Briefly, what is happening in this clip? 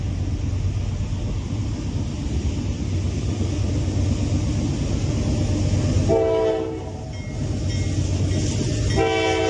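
Norfolk Southern freight train approaching and passing a grade crossing, led by remanufactured GE AC44C6M diesel locomotives.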